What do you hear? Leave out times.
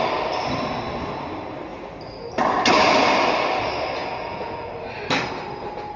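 Racquetball rally.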